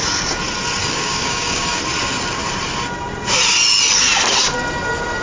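Mechanism of an interactive kinetic sculpture working as its tendrils move: a steady hiss with a faint whine, and a much louder burst of hiss lasting about a second past the middle.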